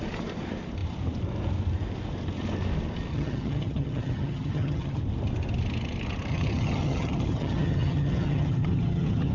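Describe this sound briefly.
Diamondback Atroz 3 mountain bike riding along a dirt singletrack: knobby tyres rolling on packed dirt and the bike rattling over the trail.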